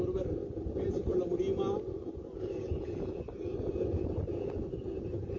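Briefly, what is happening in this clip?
A man's voice carried over a public-address loudspeaker, with wind rumbling on the microphone.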